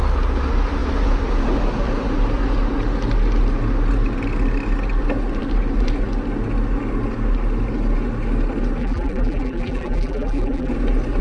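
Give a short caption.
Steady wind rushing over an action camera's microphone, with a continuous low road rumble from riding. There is no let-up.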